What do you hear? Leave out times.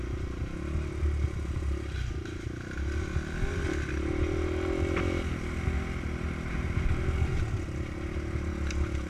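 Dirt bike engine running under way on a rough trail, its pitch rising and falling as the throttle is opened and closed, with the bike rattling over bumps and a heavy low rumble on the helmet-mounted microphone.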